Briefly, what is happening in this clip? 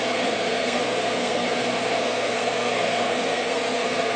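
Mag 7 magnetic-drive aquarium pump running steadily against about 8 feet of lift while water runs into the filling surge tank: a steady hum under an even rush of water. The high lift is slowing the fill.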